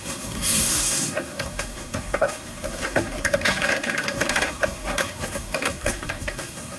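Handling noise as the camera is repositioned: a brief rustle, then a run of small irregular clicks and taps.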